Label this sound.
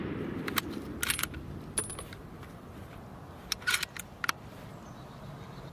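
rifle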